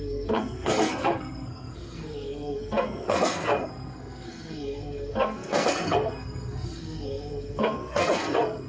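Excavator-mounted hydraulic pile hammer striking the top of a pile, four heavy metallic clangs about two and a half seconds apart, over the steady hum of the machine's engine.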